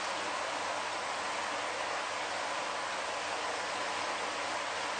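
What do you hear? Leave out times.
Steady rushing of water circulating in a koi pond, unchanging throughout, with a faint steady hum beneath it.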